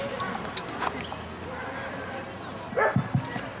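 A dog barking: a few short, sharp barks about three seconds in, after a stretch of low background noise.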